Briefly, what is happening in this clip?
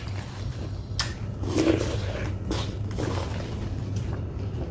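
Biting kernels off a piece of corn on the cob and chewing.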